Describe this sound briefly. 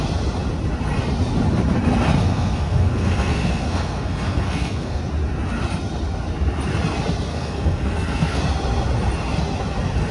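Double-stack intermodal freight train rolling past at close range: a steady rumble of steel wheels on the rails that slowly grows louder, with scattered clicks from the wheels and couplings and a couple of brief high wheel squeals.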